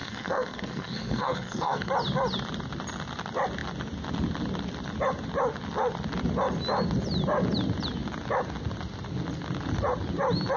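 A dog barking repeatedly, short sharp barks coming in irregular runs of two to four.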